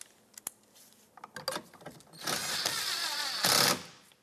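Cordless power driver running an 8mm bolt into a door-panel bracket with a whirring motor, then a short, louder burst near the end as the bolt seats tight.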